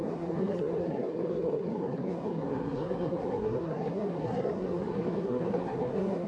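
Kobe Electric Railway electric train running, heard from the driver's cab: a steady rumble of wheels on rail under a motor whine that rises slowly in pitch as the train gathers speed.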